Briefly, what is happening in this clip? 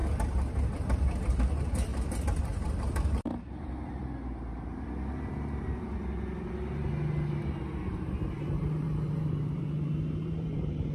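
Large exposed engine on a vintage truck running loud, with sharp crackles through its note.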